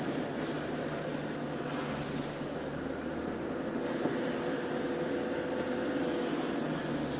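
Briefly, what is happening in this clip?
Car driving along a street, heard from inside the cabin: a steady hum of engine and road noise.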